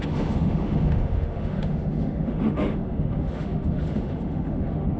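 Steady wind and water noise around a fishing kayak on open water, with a few faint knocks.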